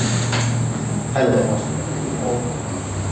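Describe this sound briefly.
Hands pressing rhythmically on a patient's lower back on a padded treatment table.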